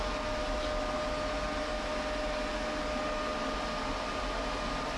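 Steady mechanical hum and hiss with a faint, even high whine running through it, like a fan or machine running in a small room.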